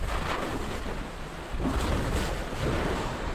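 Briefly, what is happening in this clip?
Mount Etna erupting.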